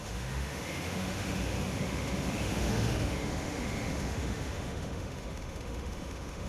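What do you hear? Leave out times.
Truck engine running steadily, with a whine that rises and falls in several swells as it revs up and eases off.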